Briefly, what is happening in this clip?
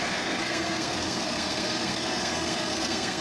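An engine running steadily at a constant speed.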